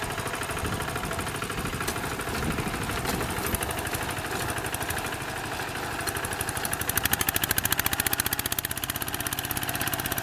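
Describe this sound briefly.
Old Kubota walking tractor's single-cylinder diesel engine running steadily while driving a rotary tiller through the soil.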